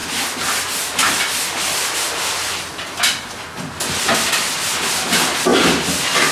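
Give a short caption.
A sponge wiping vinyl wallpaper as it is washed down with sugar soap and water: soft, irregular rubbing swishes, one with each stroke.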